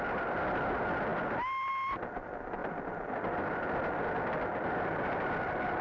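SNCF 2D2 electric locomotive running at speed: a steady dense rumble with a faint steady high whine. A short high whistle blast sounds about one and a half seconds in.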